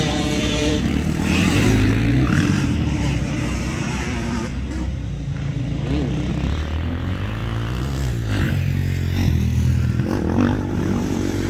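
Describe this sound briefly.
Two motocross dirt bikes racing past, their engines revving hard and dropping back again and again as the riders work the throttle and gears through corners and jumps.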